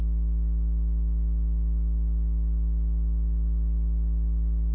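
Steady low electrical mains hum with a buzzy stack of higher overtones, picked up by the recording microphone.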